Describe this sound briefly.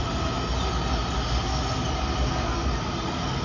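Washington Metro subway train moving along the platform of an underground station: a steady rumble of wheels on rail with a high, thin wheel squeal held over it.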